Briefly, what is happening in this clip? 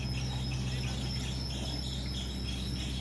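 Medium bus engine running steadily as the bus crawls at low speed over a rough, unpaved road, with a steady high-pitched whine over it.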